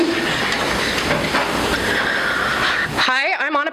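Audience applause filling the hall, a steady loud clatter that cuts off suddenly about three seconds in.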